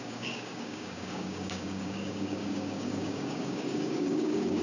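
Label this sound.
pencil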